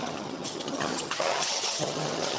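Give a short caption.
Pneumatic screwdriver running in repeated bursts, backing screws out of a pachinko machine's plastic trim. Its whine falls in pitch several times as it slows. Plastic parts and loose screws clatter and knock throughout.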